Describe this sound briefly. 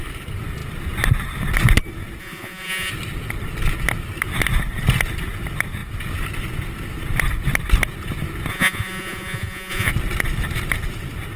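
Mountain bike riding down a dirt trail: a steady rumble of tyres on the ground and wind on the microphone, with frequent sharp clacks and rattles as the bike jolts over bumps.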